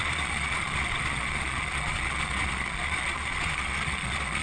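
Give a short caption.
Land yacht sailing across a dry lake bed: a steady rush of wind buffeting the microphone over the rumble of the craft rolling across the hard surface, with no letup.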